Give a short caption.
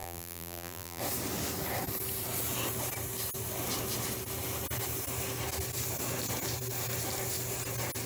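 CryoIQ PRO cryo pen with a D3 tip giving a steady hiss as it sprays pressurised refrigerant gas onto a skin mass to freeze it, with a few faint clicks along the way.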